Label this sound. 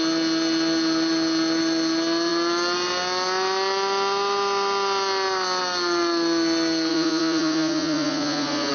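model airplane engine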